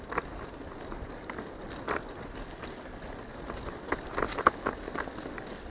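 Bicycle rolling fast along a dirt forest track behind a running dog: a steady tyre-and-trail rumble with scattered clicks and rattles, more of them a little past four seconds in.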